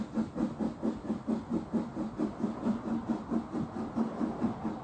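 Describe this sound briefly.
A steam locomotive working hard, its exhaust beats rapid and regular.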